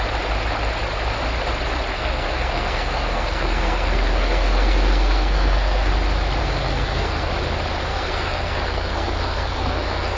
七腳川溪, Ji'an Township - Stream
Stream, Hot weather
Binaural recordings
Yongsheng Street, Hualien County, Taiwan